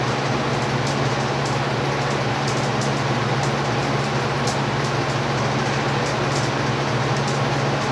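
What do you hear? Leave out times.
Steady hiss of room fans and air conditioning running, with a constant low hum underneath.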